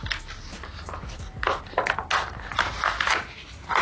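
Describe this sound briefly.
A paper mailer letter being torn open along its sides and unfolded, the paper tearing and crinkling in irregular bursts.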